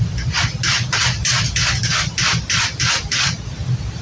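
Knife blade drawn in quick, even strokes across a handheld sharpener, about three scraping strokes a second, with a short pause before two more near the end. A steady low hum runs underneath.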